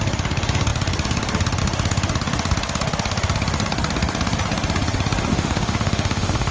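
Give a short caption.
A vintage Ferguson 35 tractor's petrol/TVO engine and the McCormick F5-112 baler's own petrol engine running steadily together while baling straw.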